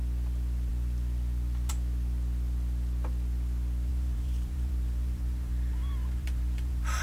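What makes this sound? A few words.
kitten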